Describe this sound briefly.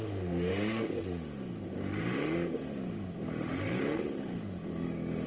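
Fiat 500 petrol engine idling loudly through a broken exhaust.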